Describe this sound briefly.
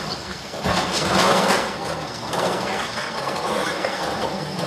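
Roller coaster train being hauled up its chain lift hill: steady mechanical running with a faint high whine and scattered clicks.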